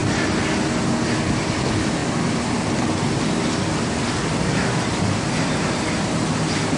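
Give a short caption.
Steady mechanical noise of a rotary milking parlour running, from the turning carousel and the milking machinery.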